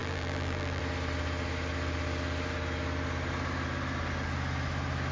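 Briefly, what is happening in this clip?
Yamaha Royal Star Venture 1300's V4 engine idling steadily through its stock dual exhaust.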